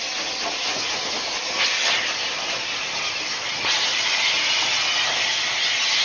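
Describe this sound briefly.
Battle of Britain class steam locomotive 34081 moving slowly past, hissing steam. The hiss builds.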